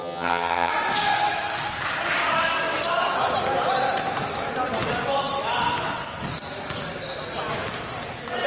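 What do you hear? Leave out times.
Voices of players and courtside onlookers talking and calling out throughout, with a basketball bouncing on a hardwood court and other short knocks, in a large sports hall.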